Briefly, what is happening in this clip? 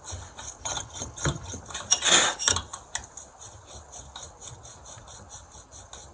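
Torx bit being twisted and scraped in the head of a stuck cylinder screw on a Stihl 090 chainsaw to clear the screw head out: faint, uneven metal scraping and small clicks.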